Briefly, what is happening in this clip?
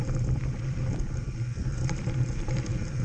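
Mountain bike riding down a dirt forest singletrack, heard from a camera mounted on the bike: a continuous low rumble of the tyres rolling over packed dirt, with steady clatter and rattling from the bike over the bumps.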